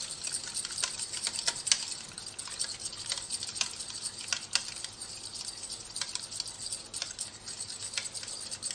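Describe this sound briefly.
Metal fork beating eggs in a porcelain bowl: quick, continuous clinking and scraping of the tines against the bowl.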